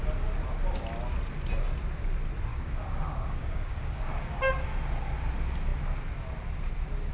中山區大直里, Taipei City - Walking across different streets
Walking across different streets
Binaural recordings, Please turn up the volume a little
Zoom H4n+ Soundman OKM II
Taipei City, Taiwan, 16 February, ~18:00